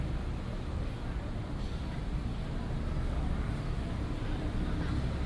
Aly., Ln., Wenzhou St., Da’an Dist. - Traditional Market
the traditional markets, Small alley